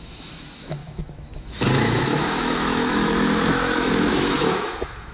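Cordless drill/driver running for about three seconds, starting about two seconds in, as it drives a screw into a wooden threshold board.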